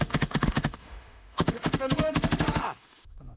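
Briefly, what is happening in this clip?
Small-arms fire at close range: scattered single shots and short bursts of rifle fire.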